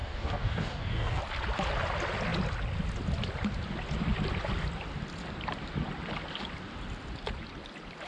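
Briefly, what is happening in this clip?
A canoe being paddled: water swishing and splashing with the paddle strokes, with small knocks now and then.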